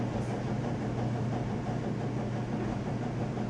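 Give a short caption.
Steady electrical hum over a constant hiss, with a few faint clicks scattered through.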